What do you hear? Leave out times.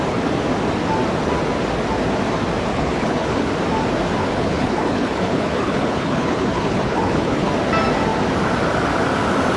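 Steady rushing of a mountain river in the gorge below.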